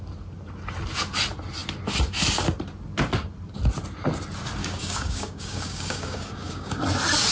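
Handling of a vinyl record and its paper sleeve: rubbing and sliding paper noise with a few soft knocks in the middle, building to a longer scraping slide as the disc comes out of the sleeve just before the end.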